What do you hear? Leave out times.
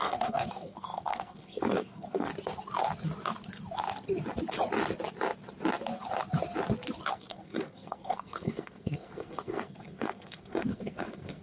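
Close-up crunching and chewing of dry clay pieces: a dense run of irregular sharp crunches as mouthfuls are bitten and chewed.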